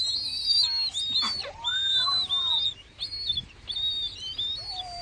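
Downy white bird chicks peeping repeatedly, high thin calls several a second, begging as they are fed from a syringe. A lower, gliding call sounds about one and a half seconds in and again about four and a half seconds in.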